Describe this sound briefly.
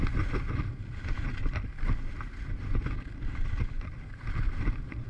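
Skis sliding and scraping on packed snow, with wind on the microphone.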